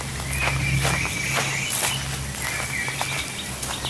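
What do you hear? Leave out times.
Songbirds chirping and trilling over and over in the background, with scattered footsteps and shuffling on grass and dirt.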